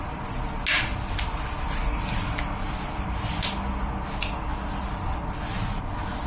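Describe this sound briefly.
Irregular knocks and clatters of a long thin wooden rolling pin on the table as a paper-thin sheet of dough is rolled around it and rolled out, about ten in all.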